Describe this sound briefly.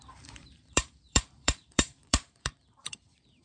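Digging and scraping through soil and old rubbish with a metal hand tool.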